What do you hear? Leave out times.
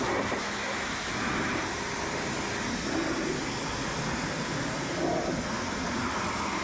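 Craftsman pressure washer spraying a steady hissing jet of water over an engine bay, with the spray splashing off engine parts.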